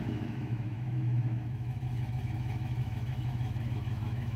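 1974 Pontiac Grand Ville's V8 engine idling steadily.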